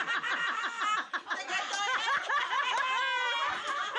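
An old man's voice talking and laughing in quick, high-pitched bursts, with laughter around him.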